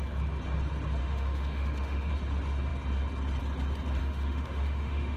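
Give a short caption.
Cabin noise of a 1961 Cessna 182, its Continental O-470 six-cylinder engine running with a steady deep drone as the plane rolls along the runway and slows.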